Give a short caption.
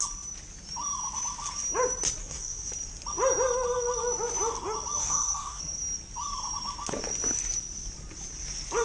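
Steady high-pitched insect drone.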